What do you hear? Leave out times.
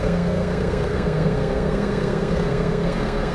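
Honda CRF300 Rally's single-cylinder four-stroke engine running under steady throttle as the bike rides through a railway tunnel, gently gaining speed.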